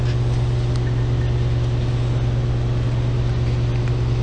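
Steady low mechanical hum of background machinery, with a few faint clicks from hand work on the parts.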